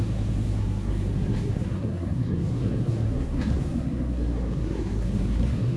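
Scania OmniCity N230UD double-decker bus's engine running as the bus drives along, heard from inside the lower deck, with a steady low drone that eases in the middle and builds again near the end. A few light rattles from the interior.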